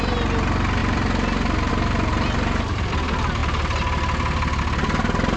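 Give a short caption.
Diesel engine of a Hattat 4x4 tractor running steadily.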